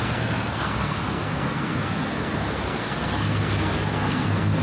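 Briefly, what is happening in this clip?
City road traffic.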